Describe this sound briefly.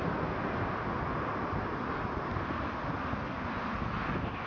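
Jet noise from a McDonnell Douglas MD-80's two rear-mounted turbofans on final approach, a steady noise fading slowly as the airliner flies away toward the runway, with wind on the microphone.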